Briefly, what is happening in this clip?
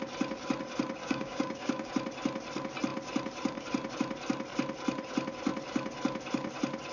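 CNC spring coiling machine forming 0.35 mm wire into compression springs at about 200 a minute.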